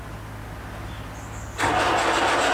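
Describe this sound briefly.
1948 Ford Prefect's 1172cc sidevalve four-cylinder engine idling quietly.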